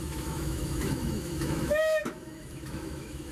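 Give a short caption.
Narrow-gauge steam train running, a low steady rumble with scattered clanks.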